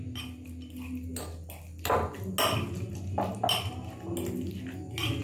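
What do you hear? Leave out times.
A metal fork clinking and scraping against a bowl while stirring a corned beef and spring onion filling.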